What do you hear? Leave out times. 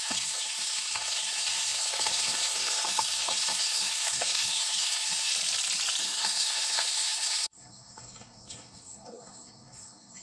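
Food sizzling in a wok over a wood fire, a steady hiss that grows louder, with light crackles from the burning wood.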